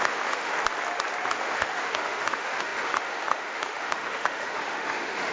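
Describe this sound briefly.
Crowd applause in a stadium.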